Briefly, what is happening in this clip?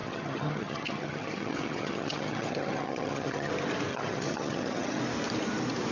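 Aerosol spray-paint can hissing as paint is sprayed onto the sheet, with scattered sharp clicks.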